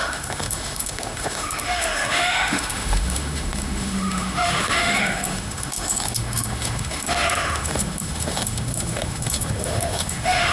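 Dog tearing and chewing raw meat off bones, with many small clicks of teeth on meat and bone and a light jangle from its collar tag. An animal call, like a hen's cluck, repeats about every two and a half seconds over the chewing.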